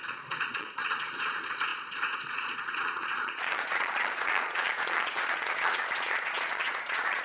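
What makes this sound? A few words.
audience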